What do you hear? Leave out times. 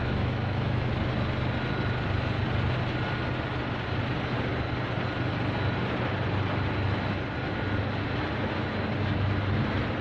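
Fried wheat-snack processing line running: a steady noise of motors and conveyors, with a constant low hum and a thin, steady high whine over it.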